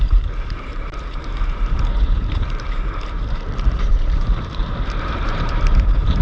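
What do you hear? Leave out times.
Wind buffeting an action camera's microphone at the sea surface, with sea water sloshing around a surfboard. A few sharp knocks or splashes stand out.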